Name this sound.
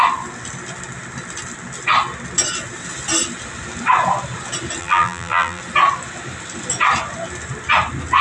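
dog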